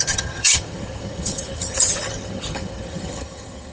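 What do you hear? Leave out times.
Irregular light clicks and taps of small parts being handled: a thin aluminum fin and a 3D-printed plastic fixture on a mini milling machine's table.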